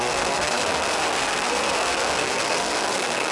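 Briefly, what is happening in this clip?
Onboard audio from an EasyGlider electric RC glider in flight: a loud, even rush of airflow and transmission hiss.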